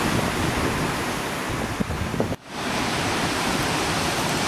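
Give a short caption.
Ocean surf breaking and washing, mixed with wind buffeting the microphone, as a steady rushing noise.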